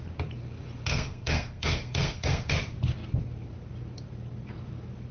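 Sharp tapping knocks in a quick, even series, about three a second, through the first three seconds. Then they stop and only a couple of faint clicks follow.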